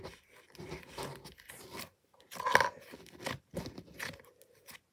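Yellow butter slime being stretched, folded and squished by hand, giving irregular sticky squelching and crackling sounds, with a louder squelch a little past the middle.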